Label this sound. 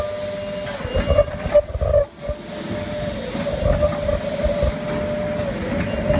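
packing machine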